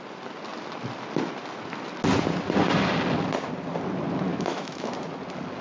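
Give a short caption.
Fireworks going off: sharp bangs of aerial shells and firecrackers, scattered throughout.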